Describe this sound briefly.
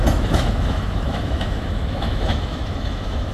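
A multiple-headed train of British Rail diesel locomotives, a Class 31 and a Class 25 at the rear, passing close by and pulling away.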